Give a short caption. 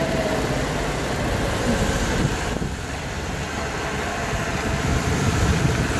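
Mercedes Unimog 421's 2.4-litre four-cylinder diesel engine running under load as the truck crawls slowly through muddy off-road ruts, steady throughout.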